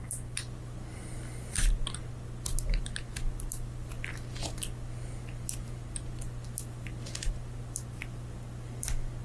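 Irregular small plastic-and-metal clicks as a Master Lock 1523D combination padlock's code wheel is turned number by number with the shackle pulled out under tension, feeling for the gate. The sharpest click comes about one and a half seconds in.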